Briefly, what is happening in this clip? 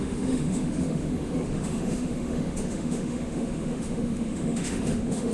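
ZiU-682G-016.05 trolleybus in motion, heard from inside the cabin: the electric traction motor's whine over road and tyre noise.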